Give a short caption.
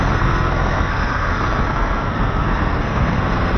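Road traffic: vehicles passing by over a steady hiss.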